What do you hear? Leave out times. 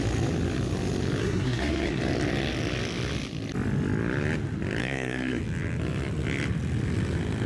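A pack of YCF pit bikes racing together, their small single-cylinder four-stroke engines revving up and down with throttle and gear changes, several bikes overlapping.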